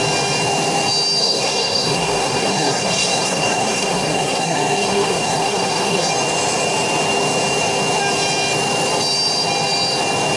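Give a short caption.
A 4-axis CNC router's spindle, turned sideways, running with a steady high whine as it drills side holes into the edge of a wooden board.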